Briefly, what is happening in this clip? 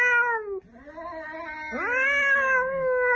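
A cat giving two long, wavering yowls.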